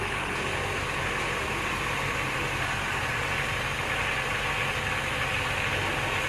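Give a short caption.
A steady mechanical hum, like a motor or engine running nearby.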